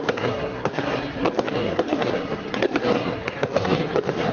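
Aerial fireworks launching and bursting: a rapid, irregular string of sharp bangs, several a second, over a continuous hiss.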